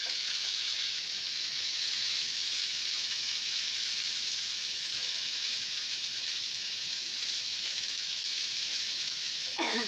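Chopped red onion and garlic sizzling steadily as they sauté in hot oil in a frying pan. A short voice sound breaks in once near the end.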